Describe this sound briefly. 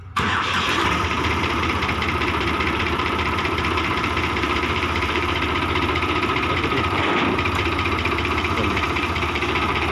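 Swaraj 855 tractor's three-cylinder diesel engine starting: a short crank.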